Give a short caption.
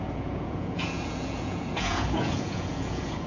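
A train toilet on an M7 railcar flushing.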